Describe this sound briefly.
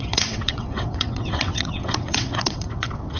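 Split logs burning in a concrete fire pit, giving off about five sharp crackles and pops at irregular moments.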